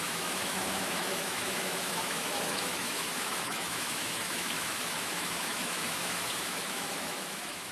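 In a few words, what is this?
water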